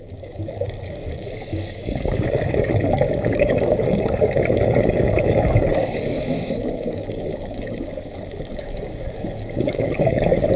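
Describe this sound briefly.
Muffled underwater sound of water rushing and bubbling, as picked up by a camera in an underwater housing on a scuba dive.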